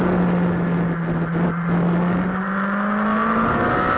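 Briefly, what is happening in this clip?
Kawasaki sport bike's engine heard on board at track speed, high in the revs.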